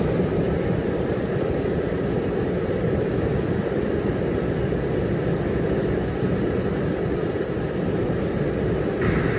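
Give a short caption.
Allegro 9538 explosion-proof confined space blower, with a 1/3 hp motor rated at 3250 rpm, running steadily on test.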